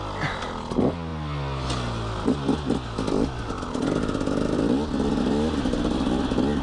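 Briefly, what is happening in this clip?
Enduro dirt bike engine being ridden off-road, its pitch rising and falling continuously as the throttle is worked.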